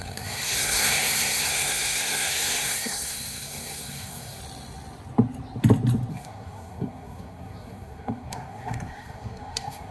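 Electric drill spinning a toothed tube cutter against the end of a hand-held wooden blank: a loud whine whose pitch shifts and sags for about four seconds before it winds down and stops. After that come a few sharp knocks and light clicks as the cutter is handled.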